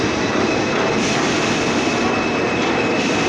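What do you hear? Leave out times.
R42 subway train pulling out of the station and running off into the tunnel: a steady rumble of steel wheels on rail, a few knocks over the rail joints, and a faint, thin wheel squeal.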